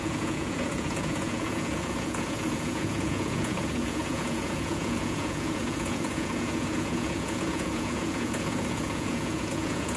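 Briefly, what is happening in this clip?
Worn old metal lathe running steadily under power, its tired gearbox and spindle bearings making a constant rumble, while a high-speed-steel vertical shear tool takes a light finishing cut on hot-rolled steel bar.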